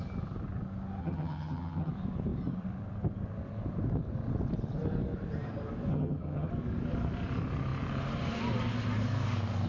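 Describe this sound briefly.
Rally hatchbacks' engines at racing revs.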